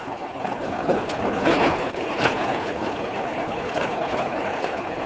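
Toei Shinjuku Line electric train heard from inside the car while running, with a steady rumble of wheels on rail and a few light clicks from rail joints. The noise grows louder about a second in and peaks around two seconds in as the train runs into the tunnel.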